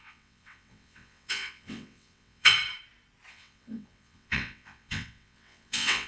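Metal kitchen utensils clinking and scraping against a metal caramel mould and a ceramic plate, scraping leftover caramel onto the unmoulded quesillo. About eight short, separate knocks and scrapes, the loudest just under three seconds in.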